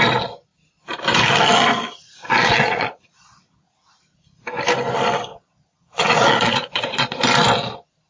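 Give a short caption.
Mattel Disney Planes Micro Drifters toy planes pushed by hand across a wooden shelf, the metal ball bearing in each base rolling along the wood.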